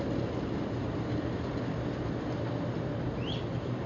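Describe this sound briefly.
Alco diesel locomotive of the Arkansas & Missouri running with a steady engine drone as it rolls slowly past.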